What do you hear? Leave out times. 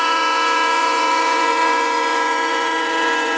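Alco diesel locomotive's multi-chime air horn blowing the grade-crossing signal as the train approaches.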